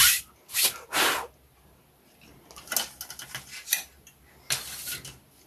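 A hand brushing twice across a cloth work mat, sweeping away bits of plastic flash, then light clicks and rattles as a plastic model-kit sprue is picked up and handled.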